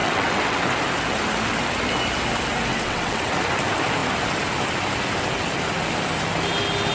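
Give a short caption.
Heavy monsoon rain pouring steadily onto a flooded road, with traffic running in the background.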